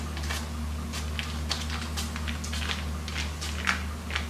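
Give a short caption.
Hands rolling a sheet of puff pastry spread with pesto on parchment paper: soft, scattered rustles and squishes of the paper and dough, over a steady low hum.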